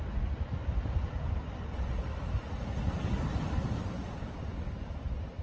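Wind buffeting the microphone, with a broad rushing noise underneath that swells about halfway through.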